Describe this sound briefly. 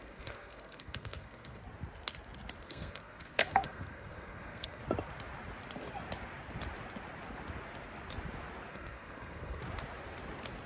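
A freshly lit wood fire of split logs in a steel fire ring, crackling with irregular sharp pops as it catches.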